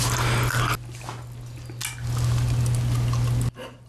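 Close-miked wet chewing and mouth smacks on a sticky, chewy ramie rice cake, which stop abruptly about half a second in. After that there is a single click and quieter sounds, over a steady low hum.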